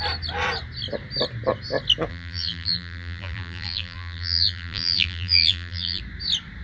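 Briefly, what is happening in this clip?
Bangkok gamefowl chicks, 24 days old, peeping in many short, high, falling chirps.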